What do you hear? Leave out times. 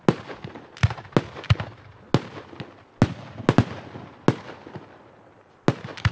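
Professional F3/F4 display fireworks firing.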